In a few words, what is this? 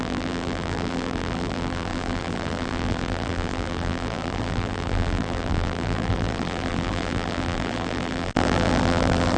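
rain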